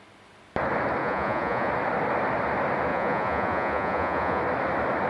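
Locomotive approaching on the line, its engine running steadily; the loud noise starts abruptly about half a second in, with a faint steady whine under it.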